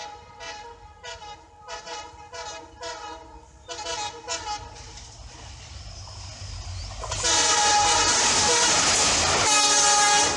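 A WDP4 diesel locomotive's horn sounding a quick run of short rhythmic toots as the train approaches. About seven seconds in, the express reaches the spot and its loud passing rush, with the wheels clacking over the rails, swells up under further long horn blasts.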